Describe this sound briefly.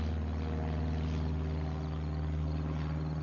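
Cessna 152 light plane flying overhead.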